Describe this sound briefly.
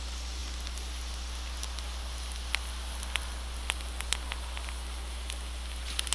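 Wood campfire crackling, with scattered sharp pops at irregular intervals over a steady low hum.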